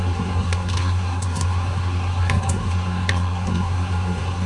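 Steady low mechanical hum in a kitchen, with scattered short clicks and pops from around a pot of soup on the stove.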